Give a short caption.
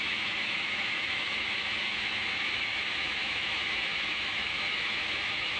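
OSC-Titan CNC five-axis bridge saw's water-cooled blade cutting steadily through a stone slab: a continuous, high-pitched grinding hiss that holds even throughout.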